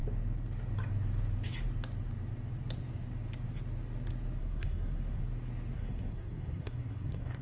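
Scattered light clicks and taps of a precision screwdriver and small parts against an opened iPhone 5's metal frame and internals, with a sharper click at the start. A low steady hum runs underneath.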